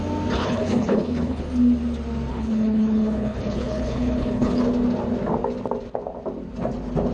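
Refuse truck's hydraulic packer panel cycling through the hopper and compacting bagged garbage, with a steady hydraulic hum over the engine's rumble. Scattered metal clanks and knocks come from the packer mechanism, more of them in the second half.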